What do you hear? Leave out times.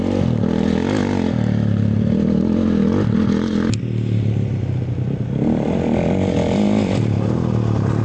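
Honda CRF450 dirt bike's single-cylinder four-stroke engine running and being revved, its pitch rising and falling with the throttle.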